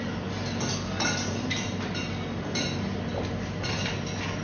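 Plates and cutlery clinking now and then, a string of short sharp clinks over a steady low hum of a crowded eating room.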